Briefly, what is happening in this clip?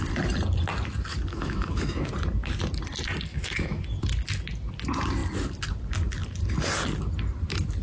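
Small dog eating soft pancake-treat pieces from a ceramic plate: faint, irregular chewing and crunching, with small clicks as its mouth works against the dish.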